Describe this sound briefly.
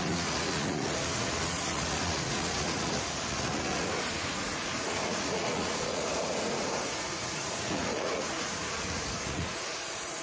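Pressure washer jet of water hissing steadily as it sprays against a car's side panel and wheel, with a faint steady tone under the hiss.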